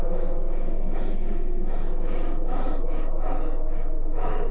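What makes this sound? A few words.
breathing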